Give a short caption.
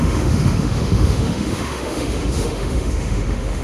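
Open-top coal cars of a freight train rolling steadily past, their steel wheels on the rails making a continuous noise heavy in the low end.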